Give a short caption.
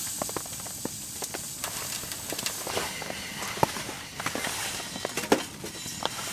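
Firewood crackling in a small wood-burning tent stove, with many scattered sharp cracks and pops over a steady hiss.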